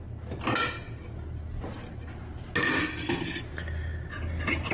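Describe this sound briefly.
A metal fork clinking and scraping against an air fryer basket and its grate while chicken leg quarters are turned over, in scattered sharp clinks and knocks.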